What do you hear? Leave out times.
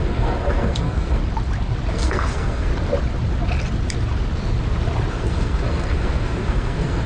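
Steady rushing water below a lake spillway, a constant low rumble and hiss.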